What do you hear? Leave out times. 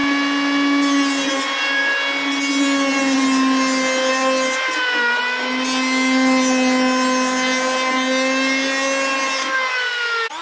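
Electric hand planer running and cutting wood, its high motor whine sagging in pitch as the blades bite and recovering between passes.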